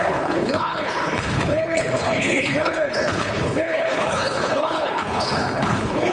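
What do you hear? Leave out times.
Basketball bouncing on a gym floor during play, repeated knocks, under pitched voices.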